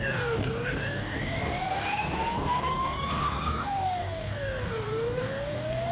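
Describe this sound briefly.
A siren wailing in slow sweeps.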